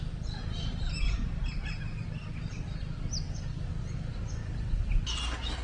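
Birds chirping and calling in short scattered notes, over a steady low rumble of wind on the microphone. Near the end the sound changes and there is a brief burst of rustling.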